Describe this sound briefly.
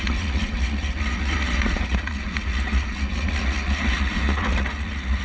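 Wind buffeting the microphone of a camera on a fast-moving mountain bike, over the rumble of tyres on a dirt trail.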